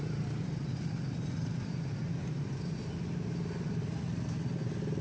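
An engine running steadily close by, a low continuous hum with a fine regular pulse and no change in speed.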